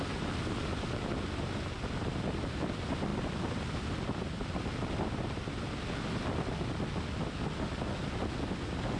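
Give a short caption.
Steady wind rush on the microphone of a camera mounted on a moving car, with the car's road noise underneath.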